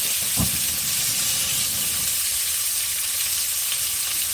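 Rack of spare ribs searing in a hot frying pan, with a steady sizzle. A single knock sounds about half a second in.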